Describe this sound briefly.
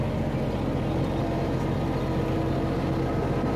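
Engine of the John Deere vehicle pulling a farm ride train, running steadily at an even pace with a constant drone and hum.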